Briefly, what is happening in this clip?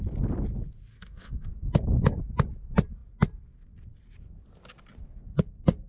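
A hammer driving roofing nails through asphalt shingles. There are two blows.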